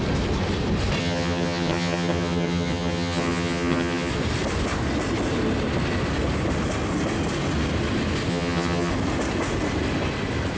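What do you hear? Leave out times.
Freight train's cars rolling past at close range: steel wheels running on the rails in a loud, steady noise that does not let up.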